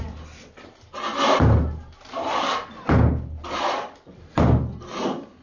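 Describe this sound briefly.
Sledgehammer blows against a cracked mud-plaster wall, knocking the plaster loose.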